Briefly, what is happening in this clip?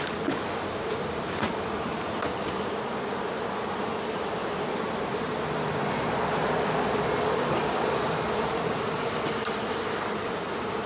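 Honey bees buzzing around an opened hive.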